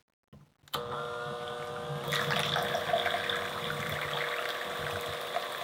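An electric hand mixer starts up, its motor whine rising as it comes up to speed. The beaters then whisk warmed eggs and sugar in a glass bowl with a light, irregular ticking and spattering, the start of whipping the eggs to a foam for a sponge cake.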